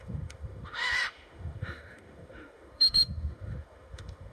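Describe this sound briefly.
Harsh macaw squawks.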